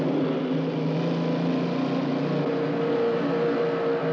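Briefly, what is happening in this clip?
A pack of motorcycles riding at night, several engines revving and passing, their pitches rising and falling over one another.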